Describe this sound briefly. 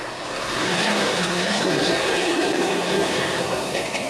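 Hangar 9 P-47 Thunderbolt RC model's wheels rattling and rumbling over the asphalt on its landing rollout.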